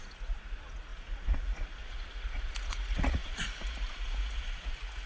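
Small sea waves lapping and sloshing over a shallow rock shelf, with wind rumbling on the microphone. A brief louder knock or splash comes about three seconds in.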